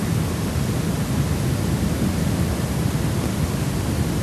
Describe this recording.
heavy wind makes a ship move which causes the rope tied to it to rub against the metal pillar. recorded with two akg 411p contact microphones on the pillar.